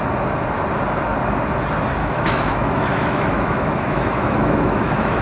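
Dust-filter mesh tube forming machine running steadily as it forms perforated metal mesh into a filter tube, with a faint high whine. A single sharp click about two and a half seconds in.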